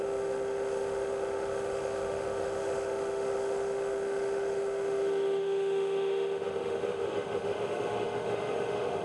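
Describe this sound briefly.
Grizzly G8689Z CNC mini mill cutting aluminium plate with an end mill: a steady machine whine of spindle and cutting.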